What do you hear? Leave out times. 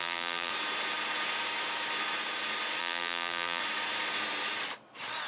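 Cordless drill boring out a small metal tube with a D-size (0.246 in) twist bit to make a tubing adapter.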